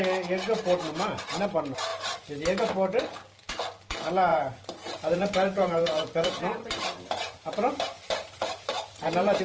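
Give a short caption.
A steel spoon stirring and scraping scrambled egg around a pan over the flame, with a steady frying sizzle and quick clicks of the spoon against the pan.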